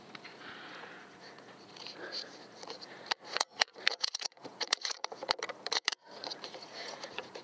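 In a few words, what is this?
rifle shot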